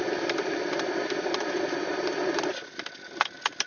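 Scattered light clicks and knocks of plastic trim and clips being handled at a pickup's front end, over a steady hum that stops about two and a half seconds in.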